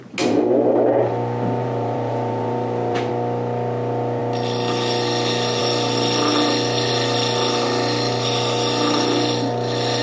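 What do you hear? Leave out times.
Baldor buffer used as a bench grinder switched on with a click, its motor spinning up to a steady hum.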